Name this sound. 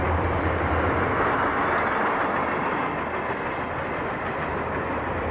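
freight train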